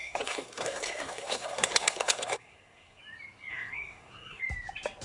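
Wet, sticky crackling and squishing of shredded chicken being stirred and mashed with its fat in a pot, cutting off abruptly about halfway through. Faint bird chirps follow, then a few soft low thumps and clicks near the end.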